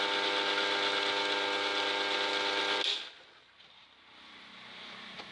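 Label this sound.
drill press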